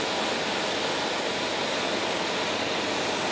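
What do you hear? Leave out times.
Steady cabin noise of a Cessna 152 light aircraft in flight on approach: the four-cylinder engine's drone blended with rushing airflow.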